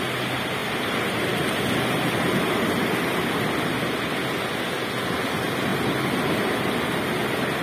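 Steady, even rush of ocean surf washing onto a shallow, pebbly shore.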